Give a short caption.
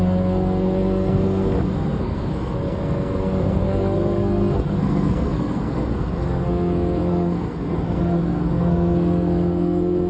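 MINI John Cooper Works (F56) stock 2.0-litre turbocharged four-cylinder engine, heard inside the cabin, pulling hard at speed on track. Its note climbs slowly and drops back several times as the car lifts and shifts through the corners.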